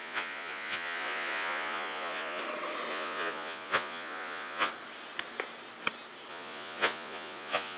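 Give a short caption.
Soccer ball being juggled.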